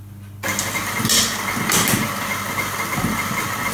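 KitchenAid stand mixer's motor starting about half a second in and then running with a steady whir as it works a thick soaked-bread cake mixture. Two sharp knocks come about half a second apart, early in the run.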